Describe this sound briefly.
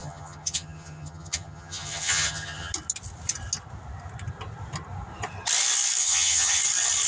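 A ratchet turning a bolt. Light scattered clicks come first.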